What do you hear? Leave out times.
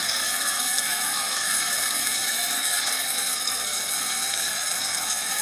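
Cecotec Power Matic-ccino 7000 bean-to-cup coffee machine frothing milk for a cappuccino: the milk system runs with a steady loud hissing, whirring noise as foamed milk pours into the glass.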